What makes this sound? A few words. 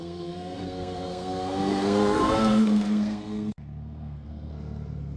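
rally car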